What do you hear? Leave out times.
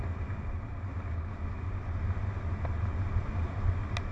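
Wind rushing over a helmet camera's microphone with the rumble of a mountain bike's tyres running fast down a dirt forest trail.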